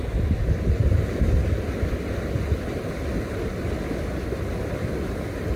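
Steady rush of a shallow, fast river current, with uneven low rumbling from wind on the microphone.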